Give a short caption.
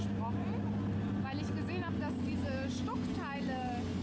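A woman talking close up over the steady hum of an excavator's diesel engine running at a demolition site.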